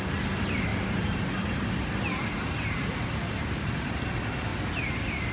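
Outdoor ambience: a steady low rumble, with a few short, high, falling chirps. One chirp comes about a second in, then a pair midway and another pair near the end.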